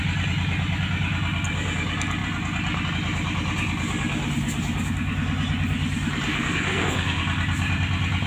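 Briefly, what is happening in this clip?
A motor running steadily with a fast, even pulse.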